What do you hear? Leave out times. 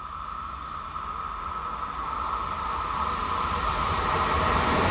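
Siemens Vectron electric locomotive approaching and passing at speed.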